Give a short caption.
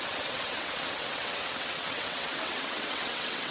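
Waterfall pouring down a rock face into a plunge pool.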